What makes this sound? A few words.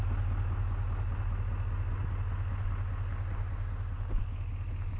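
vehicle engine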